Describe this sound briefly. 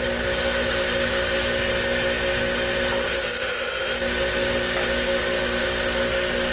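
Motor-driven grinding wheel running with a steady hum while a small steel tari blade is pressed against it to shape it.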